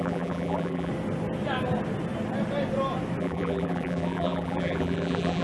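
Inflation fans running steadily, a continuous low machine hum, as they blow air into a pneumatic rescue jump cushion that is filling up.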